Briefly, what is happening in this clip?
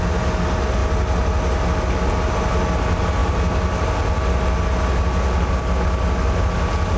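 A steady low mechanical drone with a couple of faint steady tones above it.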